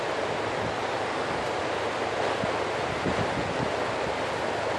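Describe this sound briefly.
Steady rushing noise of wind on the microphone and lake water lapping at the shore.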